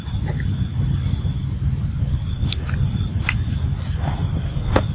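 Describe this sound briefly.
Outdoor ambience: a steady high-pitched insect drone over a low rumble.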